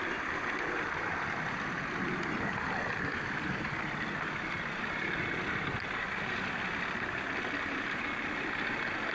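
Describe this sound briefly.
Steady rolling noise of a garden-scale model train running on its track, with a few faint clicks.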